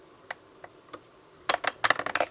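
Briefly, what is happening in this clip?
Computer keyboard keys clicking.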